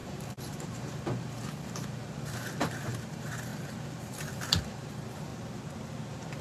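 Steady low background hum with a few light knocks and clicks, about a second and a half, two and a half and four and a half seconds in, the last the loudest, as food and a squeeze bottle are handled at a kitchen counter.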